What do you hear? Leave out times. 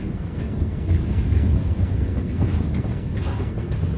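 Freight train's covered hopper cars rolling past close by: a steady low rumble with scattered wheel clacks as the wheels cross rail joints.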